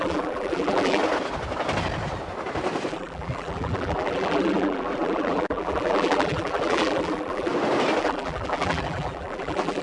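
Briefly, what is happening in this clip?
Stainless-steel Amtrak passenger cars rolling past close by, their wheels clattering rhythmically on the track over a continuous rumble that swells and fades as each car goes by.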